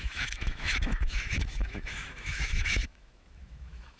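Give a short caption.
Water splashing and sloshing against the camera's housing as it bobs at the surface.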